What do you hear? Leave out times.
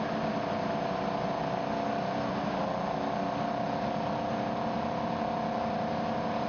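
Euclid TC-12 twin-engine crawler bulldozer running hard under load as it pushes dirt with its blade down; its twin GM 6-71 two-stroke diesels drone loudly and steadily.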